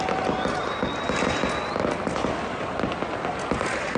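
Many fireworks and firecrackers going off at once: dense crackling with many irregular sharp bangs, and a thin high whistle rising slightly about a second in.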